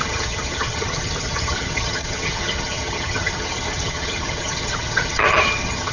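A ceramic mug set down on a hard countertop: two or three sharp knocks and a brief ring near the end, over a steady low hiss.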